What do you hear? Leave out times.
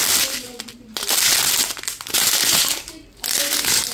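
Strips of sealed plastic packets of resin diamond-painting drills crinkling as they are handled and turned over, in about six short irregular bursts of rustling.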